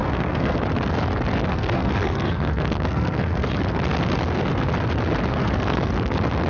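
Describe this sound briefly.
Steady wind rush on the microphone of a moving motorcycle, with the bike's running noise beneath it.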